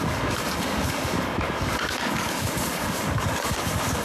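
Cardboard box and packaging being handled: scattered soft taps, clicks and light rustles, a few sharper clicks about two seconds in and again near the end.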